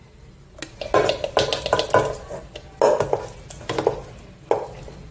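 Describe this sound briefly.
A wooden spoon knocking and scraping against a metal pot as cooked penne with chicken is tipped out into a glass baking dish.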